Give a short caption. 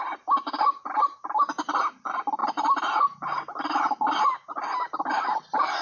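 White-breasted waterhen (ruak-ruak) calling.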